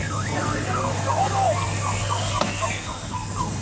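Police siren sweeping quickly up and down, then switching about a second in to rapid repeated downward chirps. A second siren's slower rising-and-falling swoops sound above it, over a steady low hum.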